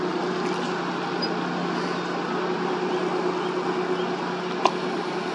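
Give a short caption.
Tugboat engine running steadily at a constant pitch while towing a grounded schooner off.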